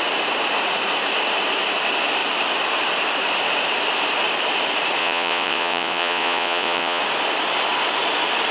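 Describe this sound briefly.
A coupled E5/E6 Hayabusa–Komachi shinkansen pulling out along the platform, its E6 Komachi cars running past with a steady rushing rumble of wheels and traction motors.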